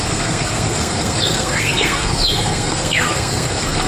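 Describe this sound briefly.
A thin stream of water trickling and pouring from a small plastic tube onto a toy tractor, splashing off it onto the board beneath. Birds chirp now and then, a few short calls at a time.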